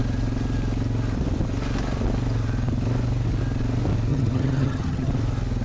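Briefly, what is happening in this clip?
ATV engine running steadily at low speed while the quad crawls over a rough, rocky trail, with scattered knocks and rattles.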